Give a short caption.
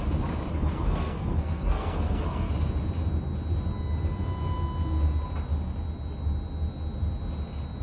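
Tram running, heard from inside the passenger car: a steady low rumble from the motors and wheels on the rails, with a few sharp knocks and brief thin whines now and then.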